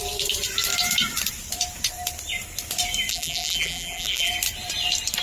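Whole cumin seeds spluttering in hot oil with a dried red chilli: many irregular sharp pops over a light sizzle. This is the tempering stage, with the oil hot enough to make the seeds crackle.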